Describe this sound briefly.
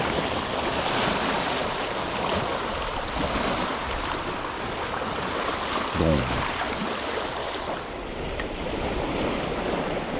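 Small waves washing and splashing over rocks along the shoreline, a steady surf that swells and eases.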